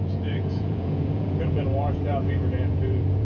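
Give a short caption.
John Deere excavator's diesel engine running steadily under load, heard from the cab, with hydraulic tones that shift as the boom and bucket work. A few short knocks from the bucket handling mud and sticks stand out over the engine.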